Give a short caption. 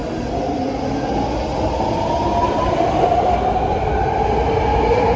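BART train of legacy cars, its motor whine falling in pitch as it brakes into the station, over wheel and rail rumble.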